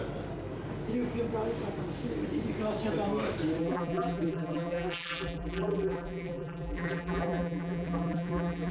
R. da Sé, Angra do Heroísmo, Portugal - Talho Mercado duque de Bragança
People shopping at a butcher shop in the Duke of Braganza market. Recorded with Zoom Hn4 Pro.